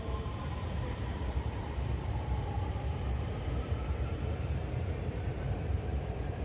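Lahore Orange Line metro train running: a steady low rumble with faint whining tones that glide slowly in pitch.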